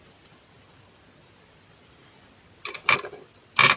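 Metal jewellery clinking in a small ceramic dish: two short, sharp clinks, about three seconds in and again a little under a second later.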